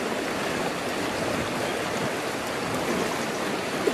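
Steady rush of a river flowing over stones, with a faint small click or two.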